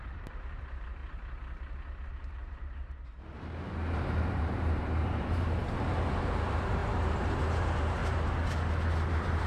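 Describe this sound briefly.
Loaded Hino GH cement truck driving on the road: its diesel engine gives a steady low drone under road and wind noise.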